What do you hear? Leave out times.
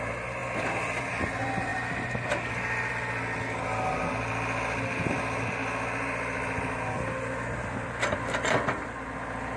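Caterpillar E70B hydraulic excavator working, its diesel engine running steadily.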